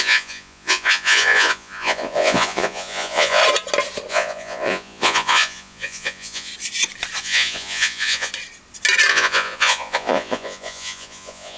Sound effects > Objects / House appliances
OBJCont Small-Tin1
Handling, opening and closing a small tin box in my hands in a small office environment.